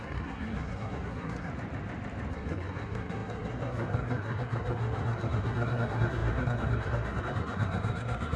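Usha Janome Memory Craft 450-E computerized embroidery machine running, its needle stitching an embroidery design in a fast, even rhythm. The sound grows a little louder about three and a half seconds in.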